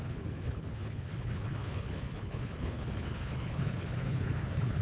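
Steady rumble of busy city street traffic, swelling a little near the end.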